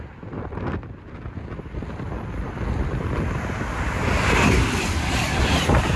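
DSB IC3 (MF) diesel trainset passing the platform: a rushing noise that swells to its loudest about halfway through, with wind buffeting the microphone.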